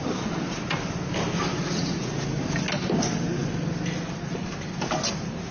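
Sharp metal clinks and knocks of utensils against aluminium cooking pots and trays, five in all, coming in pairs about two seconds apart, over a steady low hum.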